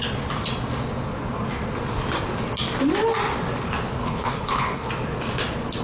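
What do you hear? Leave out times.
Scattered clicks, taps and knocks of plastic takeout containers, paper cups and chopsticks being handled while eating.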